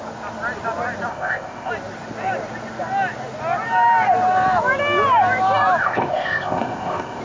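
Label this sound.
crowd voices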